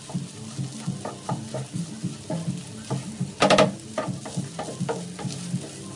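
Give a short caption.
Wooden spatula stirring and tossing fried rice with mixed vegetables in a nonstick frying pan, scraping and clicking against the pan over a steady sizzle. Three louder knocks stand out.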